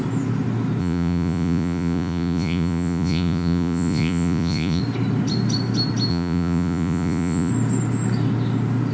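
Small woodland birds chirping on a nature video played through computer speakers: scattered short rising chirps, with a quicker run of high notes a little past the middle, over a steady low hum.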